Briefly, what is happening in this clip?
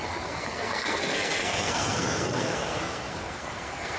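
Small waves washing onto a sand beach.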